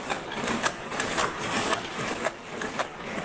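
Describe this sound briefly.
Road-marking paint sprayer and its pump unit running with a steady drone and hiss.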